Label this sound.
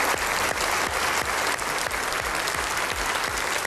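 applause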